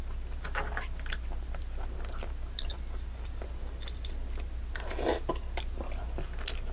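Close-up chewing and wet mouth sounds of someone eating green mussels and rice, with scattered small clicks. Near the end, a short clatter as mussel shells are picked from the pile.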